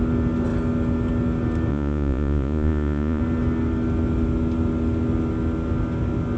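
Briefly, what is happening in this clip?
Steady jet engine and airflow noise heard inside an airliner cabin during the climb after takeoff: a constant low rumble with a steady engine hum and several higher steady tones over it.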